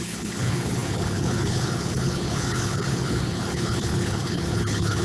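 Water spraying from a spray nozzle through an air-conditioner condenser coil as the coil is washed out, an even hiss over a steady low machine hum that grows stronger about half a second in.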